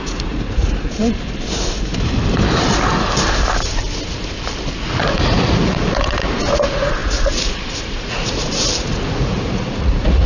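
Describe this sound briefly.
Scrapes, crunches and clicks of a beach angler's footsteps on shingle and his handling of a long surf rod as he lifts it from its tripod and starts winding in the fishing reel.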